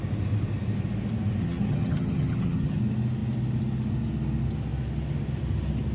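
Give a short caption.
Passenger van driving, heard from inside the cabin: a steady low engine and road drone.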